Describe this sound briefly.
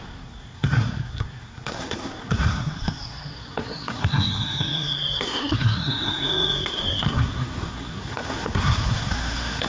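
Aerial fireworks display: a rapid, uneven series of shell bursts, each a sharp bang with a low rumbling tail. Several whistles drop steadily in pitch, often overlapping.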